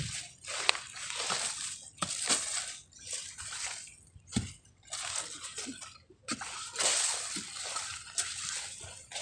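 A hand digging tool scraping and breaking into dry soil among sweet potato vines, with leaves rustling, in irregular bursts of crunching, plus a couple of sharp knocks.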